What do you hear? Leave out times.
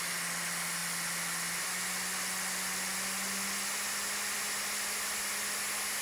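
Electric motor being spun up as a test generator: after a couple of clicks it starts abruptly and runs with a loud whir and a steady hum.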